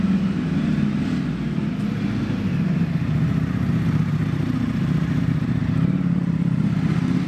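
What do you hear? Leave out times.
Two Ducati Panigale V4R superbikes with V4 engines running at low speed as they ride off.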